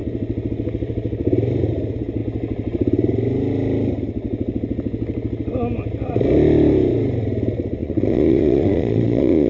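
Single-cylinder supermoto engine running on trail: it chugs at low revs with a clear pulsing beat, then picks up in pitch and loudness under throttle a little under 1.5 seconds in, again about two-thirds through, and once more near the end.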